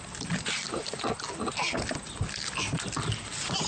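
Handling noise from a phone camera being grabbed and moved by hand: faint, irregular clicks, knocks and rubbing.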